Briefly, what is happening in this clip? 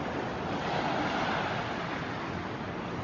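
Small waves breaking and washing up a coarse pebble beach.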